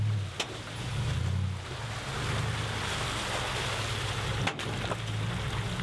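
Four-wheel-drive wagon's engine crawling through a muddy rut, revving up and easing off in swells under a rushing noise, with two sharp knocks, about half a second in and about four and a half seconds in.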